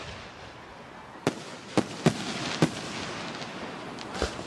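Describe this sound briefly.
Aerial firework shells bursting overhead: about a dozen sharp bangs at uneven intervals, some in quick pairs.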